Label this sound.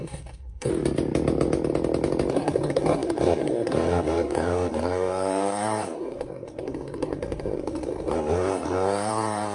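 chainsaw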